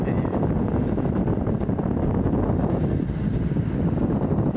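Wind buffeting a phone's microphone over the steady rumble of a Mahindra pickup truck driving on a rough dirt road, heard from its open cargo bed.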